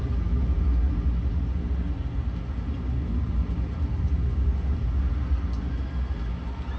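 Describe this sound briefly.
Steady, loud deep rumble from the concert PA's intro, heard from among the audience.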